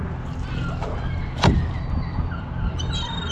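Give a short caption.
Outdoor ambience.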